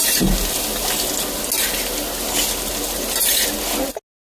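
Chicken pakoras deep-frying in hot oil with a steady sizzle, while a steel slotted spoon turns them over in the steel kadai, giving a few clinks and scrapes. The sound cuts off suddenly near the end.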